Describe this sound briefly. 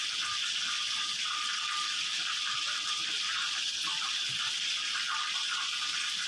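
A steady hiss throughout, with faint scrapes of a plastic spoon mixing a chopped filling in a plastic bowl.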